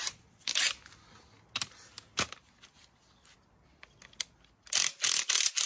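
Cordless impact wrench fired in about six short bursts near the end, loosening the top nut on an air strut's pillow-ball mount. Before that, a few sharp clicks and clanks of the socket being fitted.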